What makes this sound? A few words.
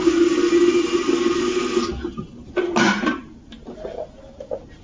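water tap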